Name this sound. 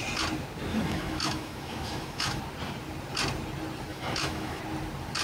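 clock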